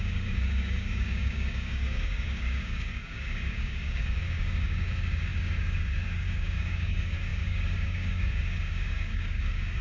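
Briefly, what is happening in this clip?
Fendt 512 TurboShift tractor driving on the road, heard from inside the cab.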